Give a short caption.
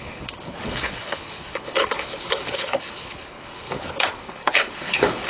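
A key and its bead-chain keyring jangling at the scooter's ignition.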